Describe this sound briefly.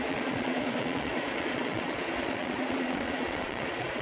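Milling machine cutting a steel helical pinion.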